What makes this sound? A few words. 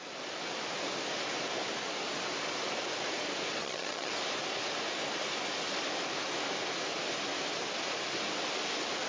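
waterfall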